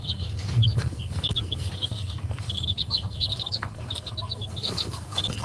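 Aseel chicks peeping: a rapid stream of short, high-pitched cheeps from several chicks at once, coming in clusters.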